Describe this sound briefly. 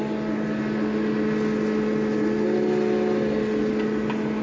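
Steady, loud machine hum with a constant pitch and several overtones.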